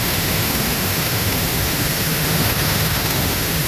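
High-pressure water jet hissing steadily from a brass drain-jetter nozzle, spraying onto soil and leaves.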